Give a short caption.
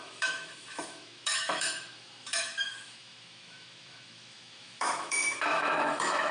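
Metal spoon scraping and clinking against glass dishes as fruit salad is scooped from a glass baking dish and dropped into a glass jar, in repeated bursts of clatter with short pauses between scoops.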